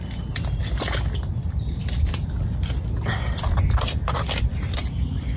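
Scattered sharp clicks and snaps at irregular intervals, over a steady low rumble.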